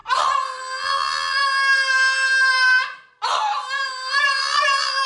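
French bulldog howling: two long howls, the first held on a steady pitch for about three seconds, the second, after a brief break, wavering up and down in pitch.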